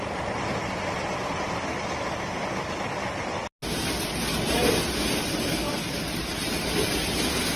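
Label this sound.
hailstorm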